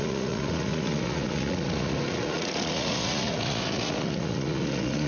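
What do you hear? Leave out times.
Off-road vehicle engines revving and running, their pitch repeatedly rising and falling.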